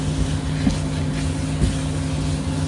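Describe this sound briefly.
Spatula stirring and scraping thick, cooked-down mango jam in an aluminium pan, with a few light knocks against the metal.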